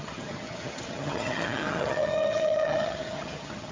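A heifer moos once: a single long call that starts about a second in and swells to its loudest near the end before it stops.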